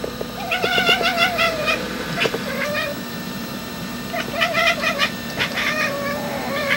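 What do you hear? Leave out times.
Domestic cat giving bark-like calls at a bird outside the window: several bouts of short, wavering calls mixed with quick runs of clicking chatter, with pauses between.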